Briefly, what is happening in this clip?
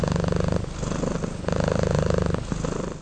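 Cat purring quietly and steadily, swelling and easing with each breath in and out.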